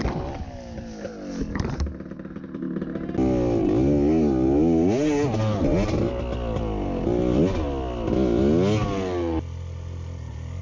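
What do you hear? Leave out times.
Dirt bike engine revving hard under load, its pitch rising and falling again and again as the throttle is worked.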